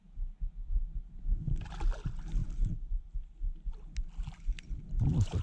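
A hooked largemouth bass splashing at the water's surface as it is lifted out of the pond, with a burst of splashing about one and a half seconds in, over a steady low wind rumble on the microphone.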